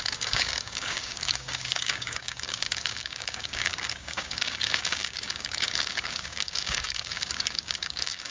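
Plastic zipper bag crinkling continuously as hands reach in and pull out raw chicken-breast pieces.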